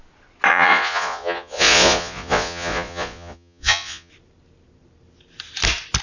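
A loud thump about half a second in, then paper rustling. Near the end come two sharp clicks as a pen is picked up.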